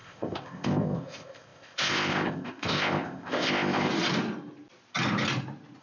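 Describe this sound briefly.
Oven door and wire oven rack being worked as a baking pan is slid in: clattering and scraping of metal in several loud bursts after a single knock.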